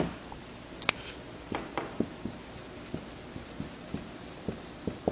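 Dry-erase marker writing on a whiteboard: a string of short, irregular squeaks and taps as the letters are stroked out.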